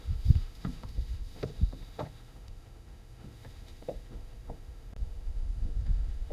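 Wind rumbling on the microphone, with scattered knocks and thumps from handling on the boat. The rumble grows louder about five seconds in.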